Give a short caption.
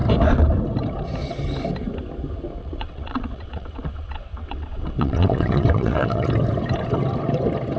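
Scuba regulator breathing underwater.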